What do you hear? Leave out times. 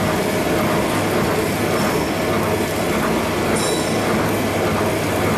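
Mobile gold and diamond washing plant running, its trommel screen and duplex jig machinery making a loud, steady mechanical rattle over a low motor hum.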